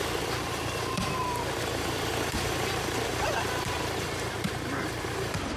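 A volleyball being hit back and forth in a rally: six sharp slaps of hands and forearms on the ball, about a second apart, the second the loudest.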